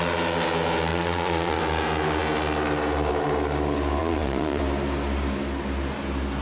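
A formation of North American T-6 Texan planes passing overhead: their radial engines and propellers drone with a deep rumble, and the pitch slowly falls as they fly by and draw away.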